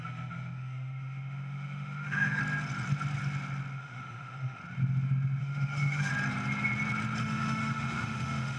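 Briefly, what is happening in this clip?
Caterham 420R SV's four-cylinder engine running hard at speed on track, its pitch rising and falling as the driver works through the gears, with wind rushing over the open cockpit. A short sharp noise.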